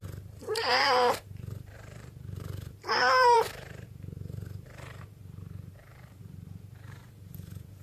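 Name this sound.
cat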